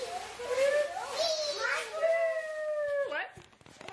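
A small child's high-pitched wordless vocalizing: babbling sounds, then a long held squeal that drops in pitch and stops about three seconds in.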